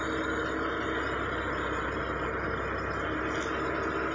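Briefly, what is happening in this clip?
Steady mechanical hum with a continuous hiss and an even low drone.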